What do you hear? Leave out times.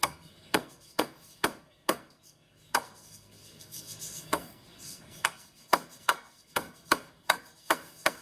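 Hammer driving nails into the wooden boards of the stair-step forms.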